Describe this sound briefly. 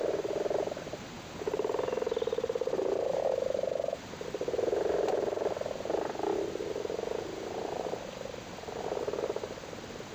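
Several male common frogs calling in chorus at spawning time.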